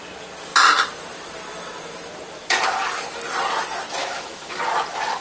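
A metal spoon clinks sharply against an aluminium pressure cooker twice, about two seconds apart, then stirs the thin liquid with its coriander leaves for a few seconds, sloshing unevenly.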